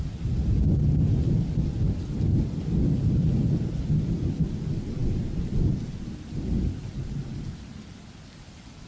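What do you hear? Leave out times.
Thunder rumbling over a steady hiss of rain.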